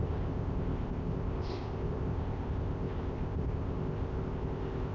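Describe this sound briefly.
Passenger ferry under way: steady engine and machinery running with a constant hum over a low rumble, plus a few faint ticks.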